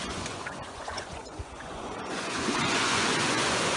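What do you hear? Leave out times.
Small waves washing in over a pebbly shoreline at the water's edge, the wash swelling and easing.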